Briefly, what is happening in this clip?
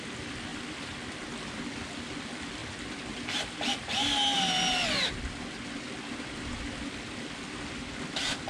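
Handheld power drill driving screws into wooden landscape timbers.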